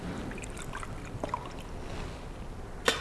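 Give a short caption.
Metal communion vessels clinking on the altar.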